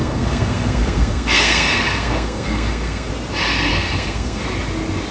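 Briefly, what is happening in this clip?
A boy breathing deeply and audibly for a stethoscope check.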